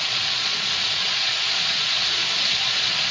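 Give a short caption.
Potatoes, green peas and white radish frying in oil in a kadhai over a high gas flame: a steady sizzle.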